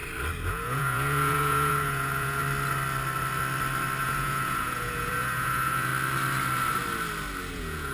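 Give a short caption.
Snowmobile engine running at low revs with a wavering pitch.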